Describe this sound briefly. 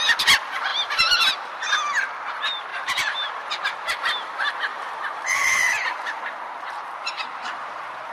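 A flock of gulls calling over and over, many short harsh calls overlapping at irregular times, over a steady rushing background noise.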